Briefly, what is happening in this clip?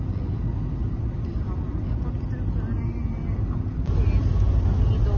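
Loud, steady low rumble of a moving vehicle heard inside the cabin.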